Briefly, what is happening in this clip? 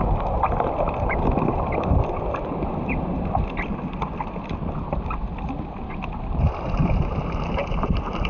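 Muffled underwater sound from a submerged camera: a low watery rumble with scattered clicks and knocks.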